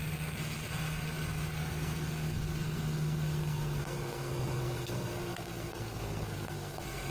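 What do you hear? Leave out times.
Motorised hang glider trike's engine running steadily while taxiing.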